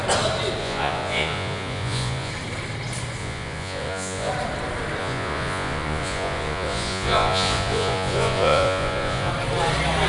三義天后宮, Miaoli County - In the temple
Community people are practicing traditional dragon dance, traffic sound, Binaural recordings, Sony PCM D100+ Soundman OKM II